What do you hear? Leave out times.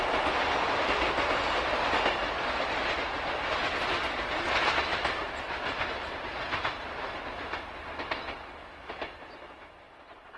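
NSW C38 class 4-6-2 steam locomotive 3801 working a passenger train.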